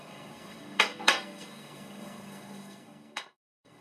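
Dishes clinking as breakfast plates are set down on a table: two sharp clinks about a second in and another near the end, just before the sound briefly cuts out.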